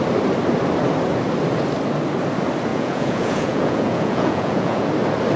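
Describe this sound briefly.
Surf breaking and rushing in rough seas, with steady wind noise buffeting the microphone: a continuous, even roar.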